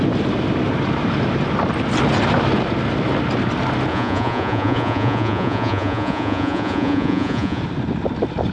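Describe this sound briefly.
KTM 500 EXC-F's single-cylinder four-stroke engine running at low, steady revs while riding.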